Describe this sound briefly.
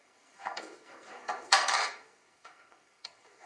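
A hand-worked reloading press pushing cast lead bullets up through a .358 Lee sizing die, its handle stroked, with the clink of bullets picked from a plastic tub. Several short sliding and clattering sounds come one after another.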